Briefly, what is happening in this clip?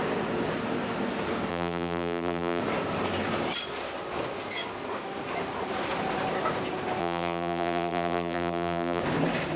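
Inside a 1996 Scania CN113ALB articulated city bus on a wet road: steady road and tyre noise, with a drivetrain whine that falls in pitch as the bus slows to a stop.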